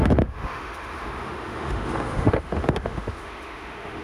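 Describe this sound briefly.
Road noise from a vehicle travelling on a motorway.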